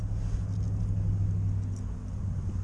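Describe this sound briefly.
A steady low rumble.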